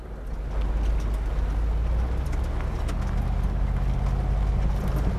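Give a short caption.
Off-road SUV driving fast on a sandy dirt track.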